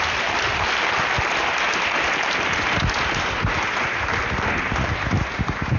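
Audience applauding after a talk, a steady patter of many hands clapping that fades away near the end.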